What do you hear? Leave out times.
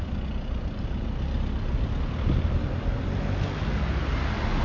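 City street traffic.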